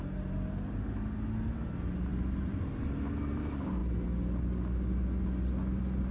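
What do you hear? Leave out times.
Car engine and road noise heard from inside the cabin as the car pulls away and speeds up, its pitch stepping up through the gears.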